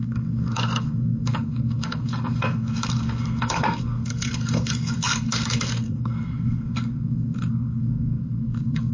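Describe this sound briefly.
Sharp metallic clicks and clinks of pliers and wire strippers working the metal mounting ears off a duplex electrical receptacle, in irregular clusters, over a steady low hum.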